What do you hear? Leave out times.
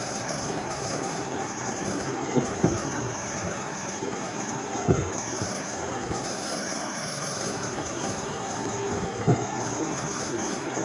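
Steady background noise with a high, thin chirring throughout and a few short, soft low knocks.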